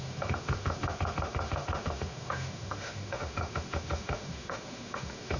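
Chef's knife chopping parsley on a wooden butcher-block cutting board: a fast run of sharp knocks, about six a second, that turns more uneven in the second half.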